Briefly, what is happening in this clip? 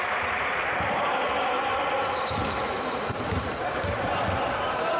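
A basketball bouncing on a wooden court during a free-throw routine, with indistinct voices throughout.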